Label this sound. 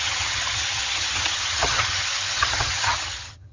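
frying pan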